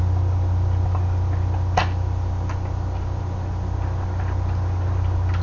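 Someone eating freshwater eel bones: a few faint clicks of chewing and chopsticks, with one sharper click about one and a half seconds in, over a steady low hum.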